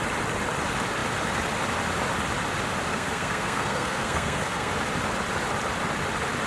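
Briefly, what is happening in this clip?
Small creek waterfall pouring into a pool: a steady rushing and splashing of falling water.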